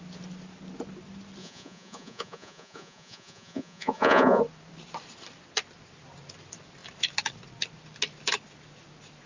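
Scissors set down on a table with one short, loud clatter about four seconds in, amid light clicks and ticks of a paper straw and paper being handled.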